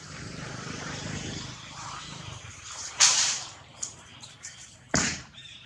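Long-tailed macaques scuffling on grass and dry leaves: two sharp, noisy swishes about two seconds apart, the first about three seconds in and the louder, with a few faint clicks between them, over a low background hiss.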